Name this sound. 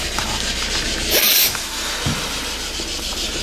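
rustle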